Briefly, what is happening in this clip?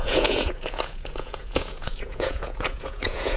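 Close-miked eating sounds: biting into and chewing sauce-glazed braised beef on the bone, a dense, continuous run of wet clicks and bites.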